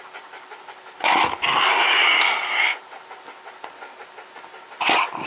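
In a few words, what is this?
squeaky toy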